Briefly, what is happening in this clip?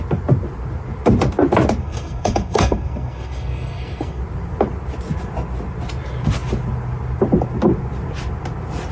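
Lifeproof vinyl flooring planks being shifted and pressed into place by gloved hands.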